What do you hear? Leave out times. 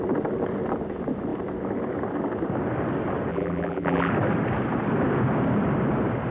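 A building's dome collapsing with a rumbling crash.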